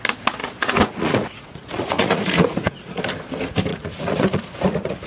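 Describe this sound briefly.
A boxed home-theatre speaker set being thrown and smashed again and again on a concrete driveway: a run of irregular, loud crashes and cracks of breaking speaker casings and battered cardboard.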